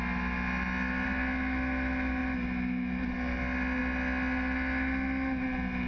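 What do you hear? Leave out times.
Honda CBR600RR's inline-four engine running at riding speed.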